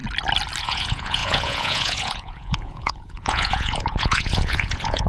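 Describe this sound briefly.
Underwater water noise heard through a camera housing: gurgling and bursts of bubbles over a low rumble, with a few sharp knocks.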